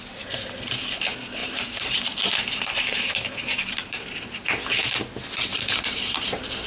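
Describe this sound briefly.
A sheet of origami paper being folded and creased by hand against a wooden tabletop. Crisp rustling and crinkling come with sharp little snaps and scrapes as folds are pressed down, in irregular bursts.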